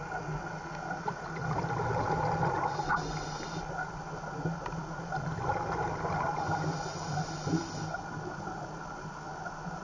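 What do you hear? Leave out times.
A scuba diver breathing through a regulator underwater.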